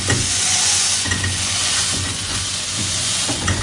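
Green peas sizzling in a little oil in a non-stick frying pan while a metal pav bhaji masher presses them: a steady frying hiss with a few light taps and scrapes of the masher against the pan.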